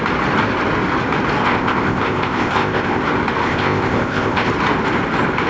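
Wood fire burning steadily with frequent small crackles and pops.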